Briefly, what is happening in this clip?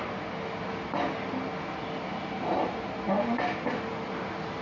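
Stick (MMA) welding arcs, run at about 300 amps each from a Multipro MMAG 600 welder, crackling in short bursts.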